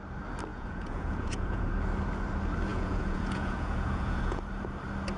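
Class 444 electric multiple unit pulling away from a station: a steady hum from its traction equipment over the rumble of wheels on rail, with a light click about once a second.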